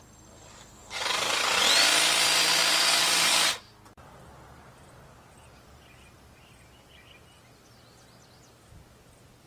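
Electric power tool motor spinning up with a rising whine, running steadily for about two and a half seconds, then cutting off abruptly. A few faint bird chirps follow.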